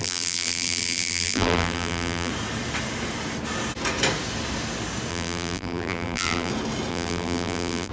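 Compressed air hissing from a pneumatic tire changer as a tire is mounted on a wheel: one loud hiss of just over a second that ends in a sharp clunk, then a few lighter clicks and a short hiss with a click later on.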